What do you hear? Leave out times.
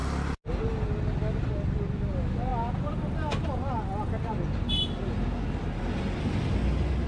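Steady low rumble of road traffic passing close by, with people talking in the background.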